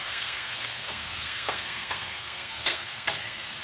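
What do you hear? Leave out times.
Raw chicken pieces sizzling in hot oil with garlic and onion in a stainless steel wok, a steady frying hiss. A metal spatula scrapes and knocks against the pan now and then as the chicken is stirred.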